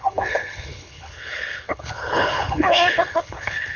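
Hens clucking in short repeated calls, with a louder call about three seconds in.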